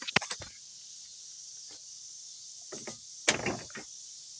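Handling noise from a phone being moved about: several sharp clicks at the start, then a quiet hiss and a short rustle about three and a half seconds in.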